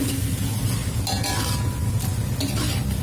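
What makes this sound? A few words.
spatula stirring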